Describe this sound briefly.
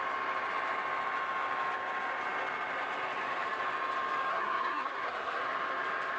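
DCC sound from OO gauge model diesel locomotives: recorded diesel engine sound played steadily through their small onboard speakers, with a few fixed tones over a constant hiss.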